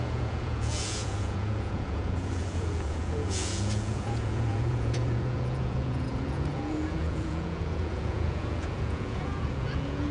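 Diesel engine of an 8x8 off-road trial truck running hard under load as it climbs a steep slope, its pitch shifting a couple of times. Two short hisses of air about a half and three and a half seconds in.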